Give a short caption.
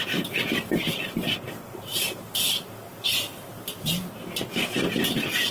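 Peppers and onions being stir-fried in a steel wok.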